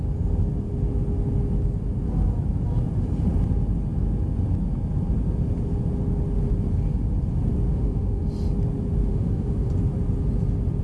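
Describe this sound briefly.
Cabin noise of an Airbus A319-131 on approach, heard from a seat over the wing: a steady loud rumble of airflow with a steady hum from its IAE V2500 engines.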